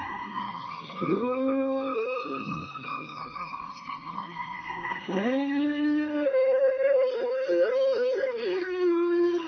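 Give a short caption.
A golden retriever howling in several drawn-out howls along with a siren that wails in slow falling and rising sweeps.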